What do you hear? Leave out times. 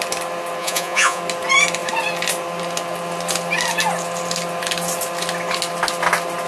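A small screwdriver clicking and scraping as screws are backed out of a laptop's bottom case.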